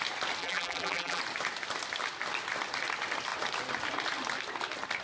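Sustained applause from a large audience of children and adults, many hands clapping at once at a steady level.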